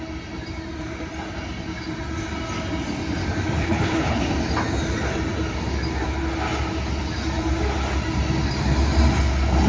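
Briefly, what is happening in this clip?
Covered hopper cars of a BNSF grain train rolling past close by: steel wheels rumbling and clacking over the rails.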